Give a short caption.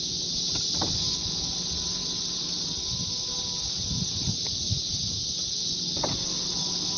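Insects chirping steadily in a continuous high chorus.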